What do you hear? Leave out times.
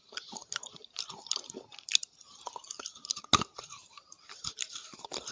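A person chewing and crunching crunchy food right at a clip-on microphone, with a steady run of many sharp, irregular crunches.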